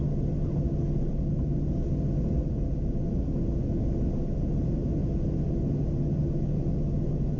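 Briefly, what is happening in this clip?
Boeing 737-700's CFM56-7B jet engines at taxi power, heard inside the cabin next to the wing: a steady low drone with a constant hum.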